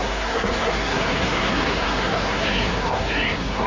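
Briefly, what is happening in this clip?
Surf washing on the shore under steady wind noise.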